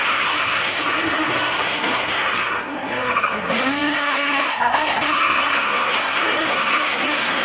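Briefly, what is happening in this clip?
Red BMW 3 Series (E36) sedan drifting in tight circles: engine held at high revs and tyres squealing on the asphalt.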